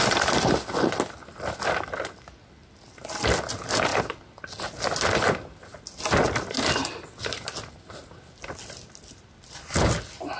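Black plastic drum-liner bags crinkling and rustling in scattered bursts as the wooden tripod poles under the bed are shifted, with a couple of sharp knocks about three and ten seconds in.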